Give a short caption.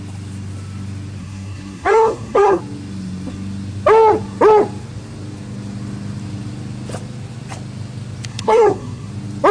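A dog barking.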